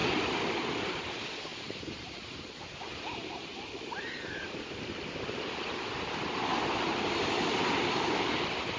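Surf breaking on the shore and washing back, a continuous rushing of waves. It is loudest as a wave breaks at the start and swells again about seven and a half seconds in.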